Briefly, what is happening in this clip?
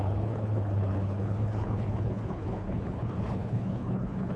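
Three Mercury 350 outboard motors on a SeaVee center-console boat running at speed, a steady low drone, with the rush of hull spray and wind.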